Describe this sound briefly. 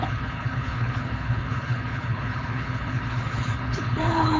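Electric fan running with a steady low hum and airy noise.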